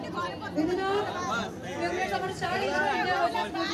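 A crowd talking close around the microphone: many voices overlap in a steady babble of chatter.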